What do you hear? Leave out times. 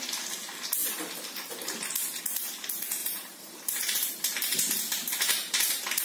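Mustard seeds popping and sputtering in hot oil in a small pan, the tempering for a sambar.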